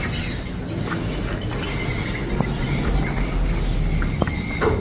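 Outdoor background sound: steady high-pitched chirping over a low background rumble.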